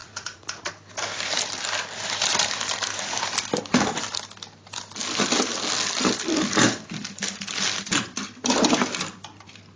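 Plastic packaging crinkling as a Plarail 700 series Shinkansen toy train is pulled from its box and unwrapped, with small clicks and knocks of the plastic cars being handled. It starts about half a second in and dies down near the end.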